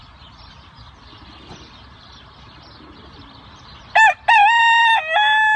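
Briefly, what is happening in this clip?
Roosters crowing.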